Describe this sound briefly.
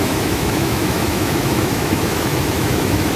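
Swollen river in flood, its floodwater rushing past in a loud, steady roar.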